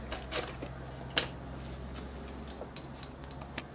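Light clicks and taps of a small hand tool against the metal and plastic internal chassis of a partly dismantled Sony PMW-EX1 camcorder, the sharpest click about a second in. A faint steady low hum runs under them and stops near the end.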